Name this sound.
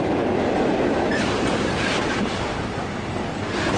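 freight train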